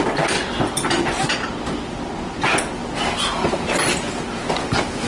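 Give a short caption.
A handful of sharp, scattered clicks and knocks of objects being handled, over a faint steady background.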